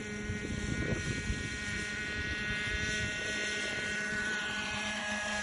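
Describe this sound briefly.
Radio-controlled scale helicopter with an MD 500-style body, its rotors and drive giving a steady whine of several held pitches that grows louder as it flies in low and comes down close by.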